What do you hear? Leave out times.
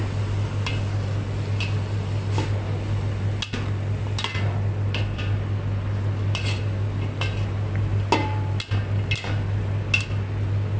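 Vegetables stir-frying in a wok just after oyster sauce is poured in.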